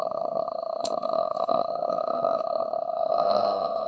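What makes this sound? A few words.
man's voice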